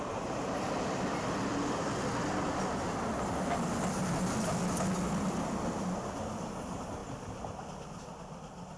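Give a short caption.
A passenger train rolling past at close range.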